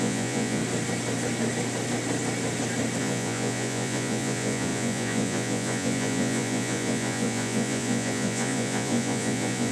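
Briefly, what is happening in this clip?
A steady low mechanical hum, like a running appliance, with a few faint clicks.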